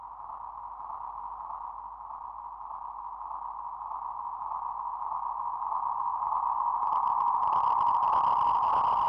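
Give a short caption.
Feedback tone from a passive matrix mixer patched in a simple feedback loop: one steady mid-pitched whistle that swells slowly louder.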